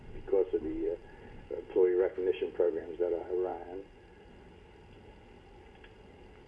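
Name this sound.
speech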